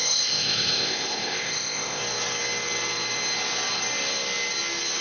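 Table saw running and ripping through a stack of reclaimed oak flooring boards, cutting off the nailed edge. The sound is steady throughout.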